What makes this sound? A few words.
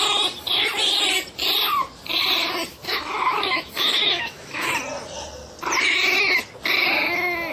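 dog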